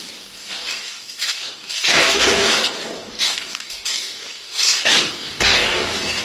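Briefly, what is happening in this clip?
Irregular knocks and bangs.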